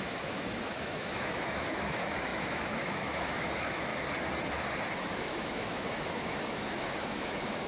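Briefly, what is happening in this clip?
Water rushing steadily over a small waterfall, a continuous hiss-like roar. Its level and tone shift abruptly several times.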